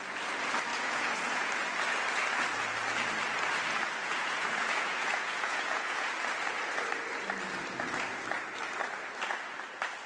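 Crowd applauding, dense clapping at first that thins out to scattered single claps over the last few seconds as it dies down.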